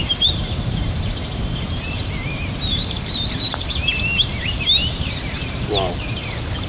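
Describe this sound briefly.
Outdoor ambience of many small birds chirping on and off throughout, over a steady high-pitched insect buzz, with a few faint single clicks.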